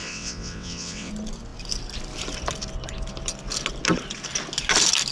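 Small clicks and rattles from a large baitcasting reel (a Shimano Tranx 400) and rod being handled, with a couple of sharper metallic clicks about four and five seconds in.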